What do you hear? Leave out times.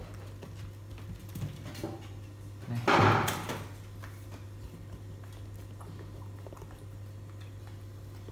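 A baby monkey rummaging and clambering among household things.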